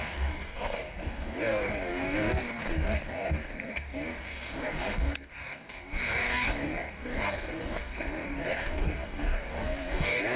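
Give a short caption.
Off-road dirt bike engine at race pace, revving up and down again and again, heard from the rider's camera with wind rumbling on the microphone and frequent knocks from the rough trail.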